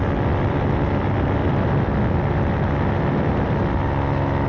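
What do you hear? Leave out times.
Paramotor engine and propeller running steadily in flight, heard from the pilot's harness.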